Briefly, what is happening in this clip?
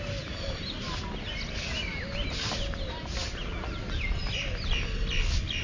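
Many small birds chirping together, a dense run of short quick calls over a low steady rumble.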